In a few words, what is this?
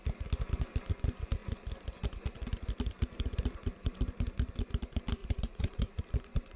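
tapping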